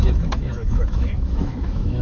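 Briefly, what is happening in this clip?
Steady low rumble of engine and road noise heard from inside a car's cabin while driving at town speed.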